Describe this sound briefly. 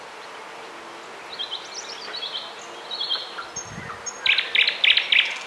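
Several songbirds singing and chirping.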